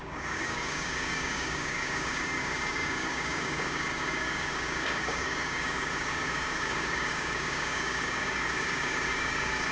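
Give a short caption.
Electric linear actuator running steadily, a motor whine over a low hum, as it drives the safe's panel along its side rails.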